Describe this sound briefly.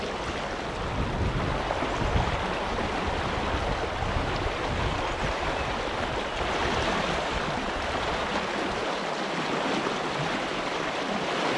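Fast river current rushing and gurgling over a shallow riffle, a steady wash of water sound.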